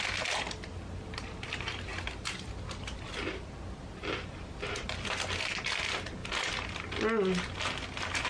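Plastic wrapper of a packet of vanilla cookies crinkling as it is opened and handled, in a burst at the start and again near the end, with scattered faint rustles between.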